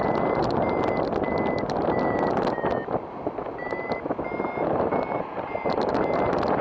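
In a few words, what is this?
variometer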